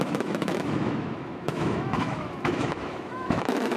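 Aerial fireworks bursting: a string of sharp bangs and crackles, bunched in the first second and again near the end, with single reports in between.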